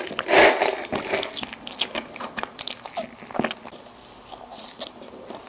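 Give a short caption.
Close-miked ASMR biting and chewing of soft packaged snack cakes, an irregular run of mouth clicks and bites with louder bites now and then.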